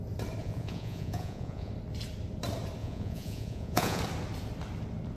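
Badminton rally: rackets striking the shuttlecock in a string of short sharp hits, the loudest about three and a half seconds in, each echoing briefly in the large hall.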